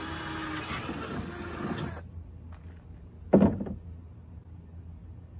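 Black+Decker cordless drill running against a wooden leeboard, its motor pitch wavering, then cutting off abruptly about one and a half seconds in. About a second and a half later comes a single loud clunk as the drill is set down in the canoe.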